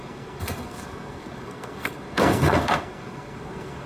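Empty cardboard shipping carton handled and moved off the counter: one loud thump about two seconds in, then a few quicker knocks and rustles.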